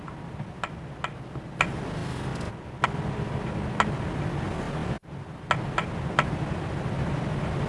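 Fingertips tapping on a tablet's glass touchscreen while chord-typing Braille: sharp taps at uneven intervals, about one every half second to second, over a low steady hum.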